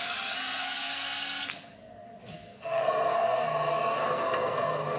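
A cordless drill spinning the shaft of a Hyundai Ioniq electric drive motor on the bench: a steady, loud whine that cuts off about two seconds in. After a short gap, a second steady whine starts, the same motor spun before its repair, with the noise it then had.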